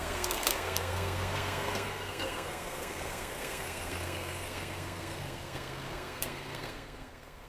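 Crunchy brown-sugar fried dough twist being bitten and chewed close up: a dense, crackly crunching with a couple of sharp cracks, tapering off near the end.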